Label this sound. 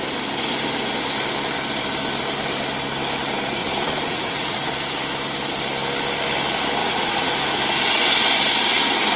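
helicopter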